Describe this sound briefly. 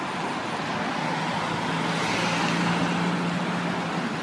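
City street traffic: a steady wash of road noise.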